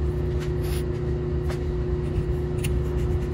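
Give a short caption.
Light scratching of a small metal file on a thin white styrene plastic tab, filing it down to a rounded edge, over a steady low hum.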